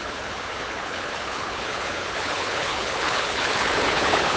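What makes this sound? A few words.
ocean waves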